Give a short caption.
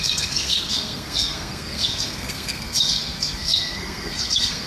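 Birds chirping.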